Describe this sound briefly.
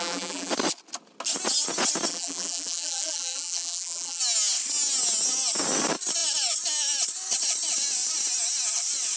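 Cordless angle grinder with a cut-off wheel cutting through the steel shell of a water heater tank, running under load.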